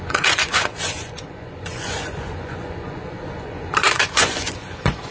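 Clicks and rustles from handling card stock and a plastic paper punch, in two short clusters, followed by a couple of dull thumps near the end.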